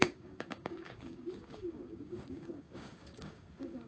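Pink plastic blind-ball capsule being handled: one sharp plastic snap about a quarter second in, then a run of lighter clicks.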